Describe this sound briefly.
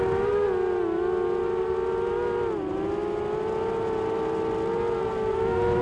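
QAV210 FPV racing quadcopter's four Multistar Elite 2306 2150kv brushless motors spinning Dalprop 5045 propellers on 4S, heard from the camera on its frame: a buzzing whine that swoops up and down in pitch with the throttle.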